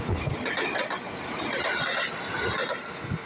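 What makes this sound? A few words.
train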